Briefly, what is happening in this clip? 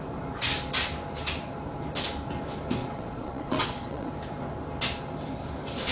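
Soft rustling of baking parchment and light taps as dough strands are lifted and laid over one another on a baking tray, in several short spells.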